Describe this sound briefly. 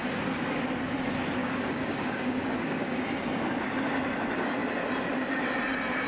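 BNSF double-stack intermodal well cars rolling past, steel wheels on rail making a steady, even rumble with a constant low hum under it.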